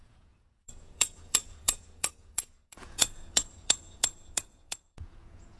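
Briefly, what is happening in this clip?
Clinks and knocks of hard metal or glass items being handled.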